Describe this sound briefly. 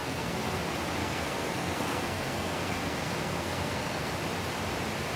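Battered chicken pieces deep-frying in hot oil in a cast-iron skillet.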